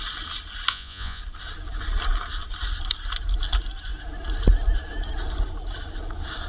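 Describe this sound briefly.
Wind buffeting the helmet or action-camera microphone over the rumble and rattle of an e-mountain bike ridden fast down a dirt enduro trail.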